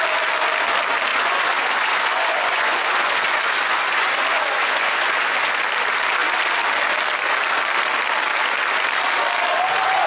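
Large audience applauding steadily, a dense continuous clapping.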